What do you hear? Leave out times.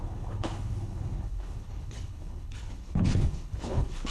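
Light clicks.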